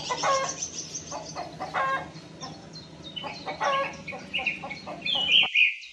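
Farmyard birds calling: hens clucking amid chirping, a busy run of short, irregular calls.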